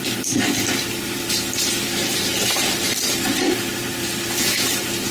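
Sensor cables and leads being handled and laid into a foam-lined carrying case: soft rustles and light clicks, with the loudest rustle just after the start. A faint steady hum runs underneath.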